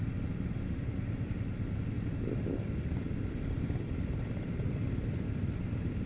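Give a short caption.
Royal Enfield Super Meteor 650's 648 cc parallel-twin engine running steadily at cruising speed, heard from the rider's seat, among a convoy of other motorcycles.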